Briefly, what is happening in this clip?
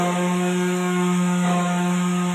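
Electric palm sander running steadily against a wooden door frame, sanding the wood ahead of a polyurethane finish.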